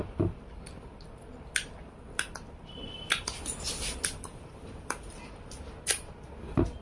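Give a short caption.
Hand-eating sounds: fingers mixing rice on a ceramic plate, with scattered short clicks and soft taps.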